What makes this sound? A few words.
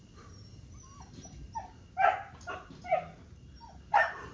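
dog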